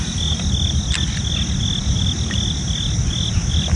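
Crickets chirping in a steady rhythm, about two chirps a second, over a low rumble. One sharp click about a second in.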